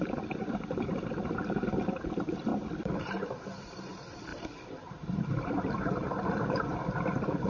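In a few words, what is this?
scuba regulator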